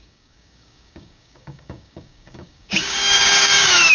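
Cordless drill/driver backing out a taillight screw. It is quiet with a few faint clicks for about three seconds, then the motor spins up and runs with a steady whine, its pitch wavering up and down near the end.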